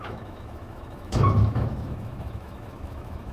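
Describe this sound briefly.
Mercedes-Benz Actros 4141 tipper's V6 diesel running while the truck backs up.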